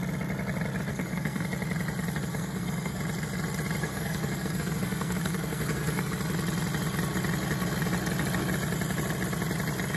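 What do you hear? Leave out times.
MBK 51 Magnum Racing moped's 100 cc twin-cylinder two-stroke engine idling steadily.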